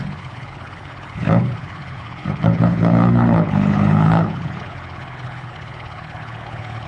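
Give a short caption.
Six-wheel diesel dump truck working while tipping soil.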